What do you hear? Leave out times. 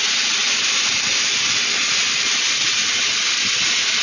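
Steady loud hiss of a glassworking burner's gas-oxygen flame on a glass lathe heating a borosilicate glass tube.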